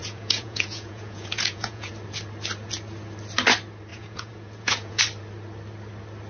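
Tarot deck being shuffled by hand to draw a clarifier card: a run of soft card flicks and taps, with a sharper snap between three and four seconds in and another a second and a half later.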